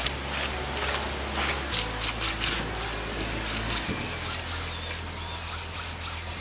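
Battery drill driving a mixing paddle through slurry primer in a plastic bucket, with irregular scraping and clicking as the paddle stirs.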